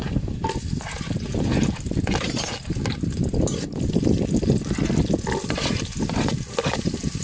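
Sliced onion and green chili scraped with a spoon into hot oil and garlic in an aluminium pot, sizzling as they are stirred, with scattered crackles over a steady low rumble.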